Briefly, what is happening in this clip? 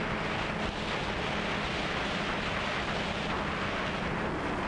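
DJI Phantom 2 quadcopter's motors and propellers buzzing steadily in flight, heard from the camera on board, mixed with wind on the microphone.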